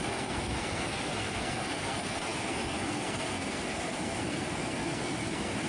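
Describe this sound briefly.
Waterfall cascading down tiered rock ledges.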